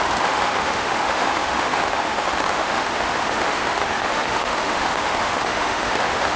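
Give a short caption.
Steady rain falling, with many small drops ticking.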